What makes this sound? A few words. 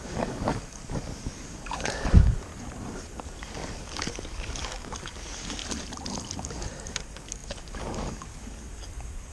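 handling noise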